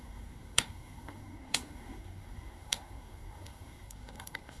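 Handling noise from a phone camera being moved and turned around: a few faint, irregular clicks and taps, with a small cluster of them near the end.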